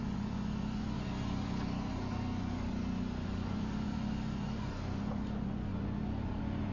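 Dirt bike engine running at a steady cruising speed, its pitch wavering slightly, with a brief dip in revs a little past halfway.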